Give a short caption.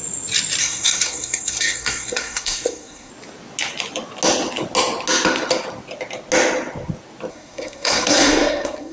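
Irregular plastic clicks and knocks from a modular switch plate and its plug-in modules being handled and fitted, with a screwdriver tapping against the plate.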